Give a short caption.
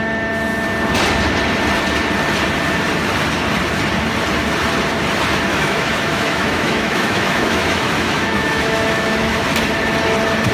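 Horizontal hydraulic waste-paper baler running.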